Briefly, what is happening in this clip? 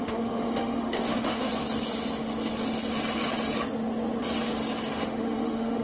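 Stick (arc) welder tack-welding steel: crackling and scratching as the electrode is struck.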